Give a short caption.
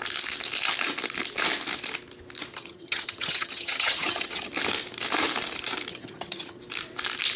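Foil trading-card pack wrappers being torn open and crumpled by hand, in irregular crinkling bursts.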